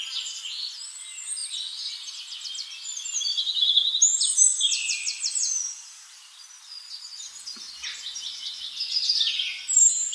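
Songbirds chirping and calling, several high calls overlapping, with quick runs of repeated notes in the middle.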